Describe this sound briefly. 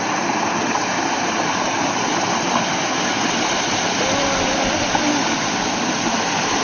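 Meltwater rushing across and off the edge of an aufeis ice field, a steady rush.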